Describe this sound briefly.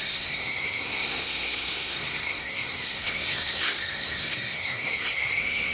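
Radio-controlled truck's electric motor whining.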